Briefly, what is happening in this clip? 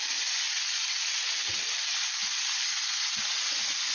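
Salmon fillets sizzling steadily in hot butter in a frying pan while they are turned with a spatula, with a few short, soft knocks of the spatula against the pan.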